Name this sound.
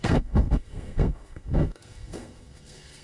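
thump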